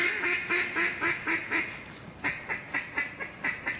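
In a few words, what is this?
duck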